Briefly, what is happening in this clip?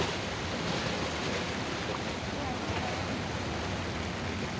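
Seawater surging through a flooded street: a steady, churning rush of water.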